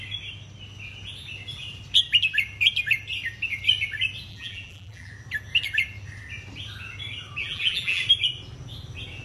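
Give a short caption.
White (leucistic) red-whiskered bulbul singing in its cage.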